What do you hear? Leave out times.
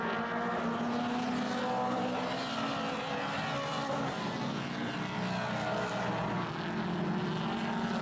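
Mini stock race cars' four-cylinder engines running at racing speed as the cars lap the oval, several engine notes overlapping and rising and falling in pitch as they go through the turns and down the straights.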